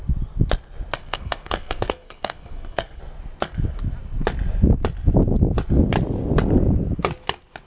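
Paintball markers firing: a run of sharp, irregular pops, about twenty of them, some in quick pairs and threes. A stretch of heavy low thudding comes in the middle.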